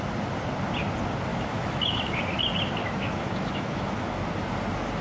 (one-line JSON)
{"title": "富山村, Beinan Township - Birds and the waves", "date": "2014-09-08 07:55:00", "description": "Birds singing, Sound of the waves\nZoom H2n MS +XY", "latitude": "22.84", "longitude": "121.19", "altitude": "6", "timezone": "Asia/Taipei"}